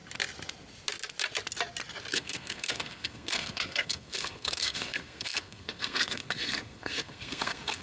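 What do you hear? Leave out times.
Knife carving a wooden spatula.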